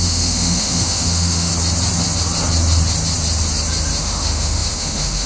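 Steady, high-pitched chorus of insects shrilling without a break, over a low steady hum.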